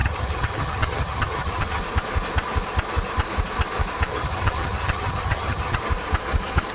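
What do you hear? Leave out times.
Homemade steam motorcycle's steam engine running steadily, with rapid, even exhaust beats over a hiss.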